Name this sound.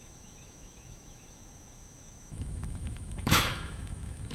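insect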